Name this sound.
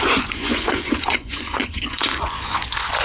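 chewing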